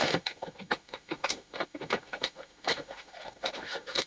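Trading cards being handled: quick, irregular light clicks and rustles, about three or four a second, stopping just before the end. The sharpest snaps come near the start and about three seconds in.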